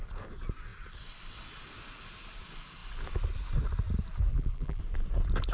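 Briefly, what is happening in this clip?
Shallow seawater sloshing and small waves washing in at the shore.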